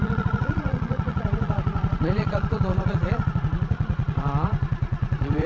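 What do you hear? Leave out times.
Motorcycle engine running steadily at low speed.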